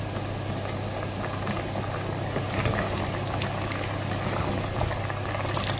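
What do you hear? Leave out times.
Barley porridge with coconut milk bubbling as it comes to the boil in a pot, stirred with a ladle.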